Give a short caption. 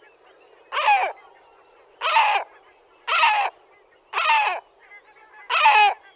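Black-headed gull calling.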